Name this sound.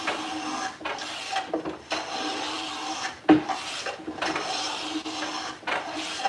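hand plane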